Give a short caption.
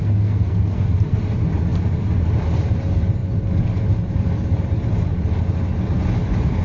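Steady low rumble inside the cabin of an Airbus A330 rolling along the runway after landing.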